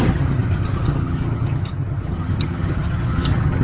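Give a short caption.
A steady low rumble, with a few short sharp cracks and clicks as the shell of a boiled lobster is broken apart by hand.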